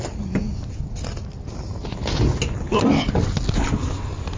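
Jeep rear liftgate being opened: a sharp latch click, then a solid knock about two and a half seconds in and handling noise as the hatch swings up on heavy-duty lift struts.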